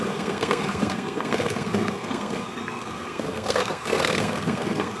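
Electric hand mixer running steadily, its beaters churning thick chocolate brownie batter in a bowl as the cocoa powder is blended in.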